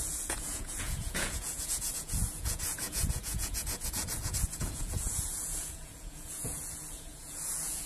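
Fingertip scratching and rubbing frost on a frozen car windshield: a gritty scraping that comes in several spells, with a quick run of short strokes in the middle.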